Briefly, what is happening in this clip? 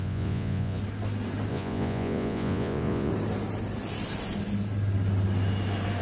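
A British Rail Class 60 diesel locomotive's engine running with a steady low hum.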